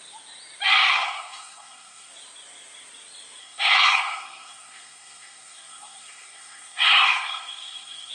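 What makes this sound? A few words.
animal call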